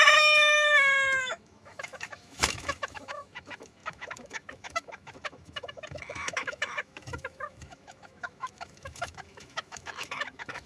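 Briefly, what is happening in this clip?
Serama bantam chickens clucking softly.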